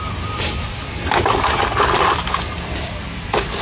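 Muddy plastic toy trucks being picked up and set down in a plastic basket: light plastic clatters and knocks, bunched in two short clusters around the middle, with one more knock near the end.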